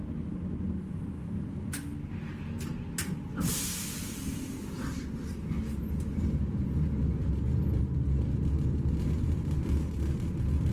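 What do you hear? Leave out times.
71-134K (LM-99K) tram running along the track, heard on board.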